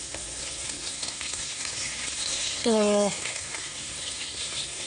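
Hot oil sizzling with small scattered crackles as cumin, mustard seeds, turmeric and curry leaves fry in a pan for a tempering.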